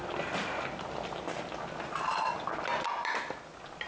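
Stew simmering and being stirred with a spoon in a stainless steel pan, then a quick cluster of sharp knocks and clinks of the spoon against the pan, about three seconds in.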